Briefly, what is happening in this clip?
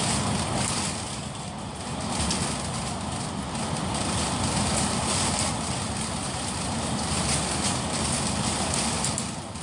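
KMB bus running on the road, heard from inside the passenger cabin.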